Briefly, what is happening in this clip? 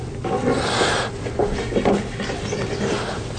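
Marking gauge scraping a line along the edge of a thin strip of wood.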